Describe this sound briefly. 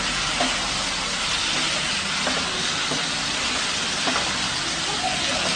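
Chicken pieces sizzling in an onion and spice masala in a nonstick frying pan, stirred with a spatula that scrapes and knocks against the pan now and then. This is the kosha stage: the meat being fried down in the spices before water is added.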